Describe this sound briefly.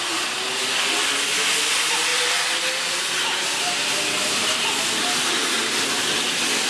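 Keihan 2200-series electric train pulling out and accelerating past on the platform, its traction motors whining in a slowly rising pitch over the rumble of wheels on rail.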